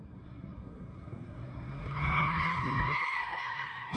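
SUV's tyres squealing as it skids through a tight turn on asphalt, a loud, steady high squeal that starts about two seconds in.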